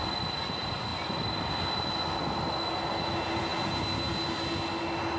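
Boeing 747's four jet engines running loud and steady, a high steady whine over a broad rush.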